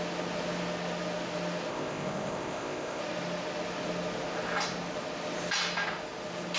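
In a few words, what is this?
welding machine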